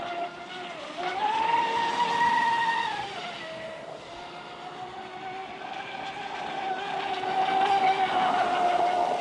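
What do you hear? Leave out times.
Traxxas M41 RC catamaran's brushless motor (Rocket 4092 1450Kv on a 6-cell LiPo) and drive whining as the boat runs flat out across the lake. The whine rises and falls in pitch several times.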